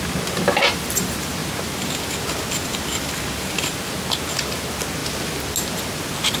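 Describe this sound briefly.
Pressed eyeshadow powder being scraped and crumbled out of its compact pan with a small metal pick.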